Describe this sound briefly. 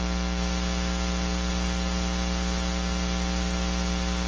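Steady 60 Hz electrical mains hum with its overtones and a faint hiss, unchanging throughout; the sound of the service itself is not picked up.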